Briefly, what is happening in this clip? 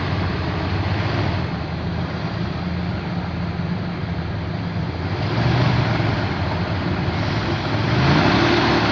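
A 1999 Dodge Ram 1500's 5.9-litre V8 gas engine running, revved up and back down several times.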